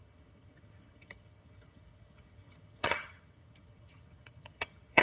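Trading cards being handled by hand: scattered light clicks, a short rustling swish about three seconds in, and a sharper clatter near the end.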